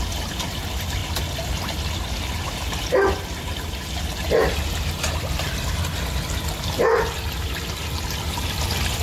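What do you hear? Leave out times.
Water falling steadily from a pond filter outlet into a koi pond, with about ten short, sharp, loud sounds at irregular intervals over it.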